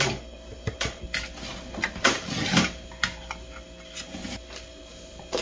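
Spatula scraping a thick creamy filling out of a plastic mixing bowl into a foil pie pan: soft scrapes and light taps, with a longer scrape around the middle.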